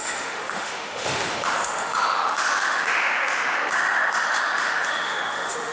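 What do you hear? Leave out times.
Table tennis balls clicking off bats and the table in quick, irregular knocks during rallies, over a steady hiss.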